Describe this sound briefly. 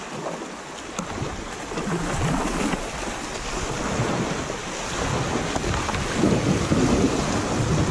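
Fast, shallow river water rushing and splashing around a kayak running a small rapid, with wind buffeting the action-camera microphone.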